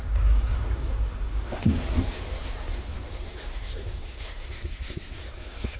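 Handheld eraser rubbing across a whiteboard, wiping off marker lines, with a sharp knock about one and a half seconds in.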